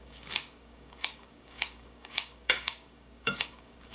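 Kitchen scissors snipping through cooked, seasoned namul greens in a glass dish: a run of about ten short, sharp snips, roughly one every half second.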